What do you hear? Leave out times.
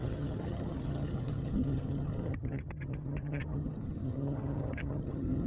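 Dirt bike engine being ridden on a trail, its revs climbing and falling again and again as the rider works the throttle through the gears.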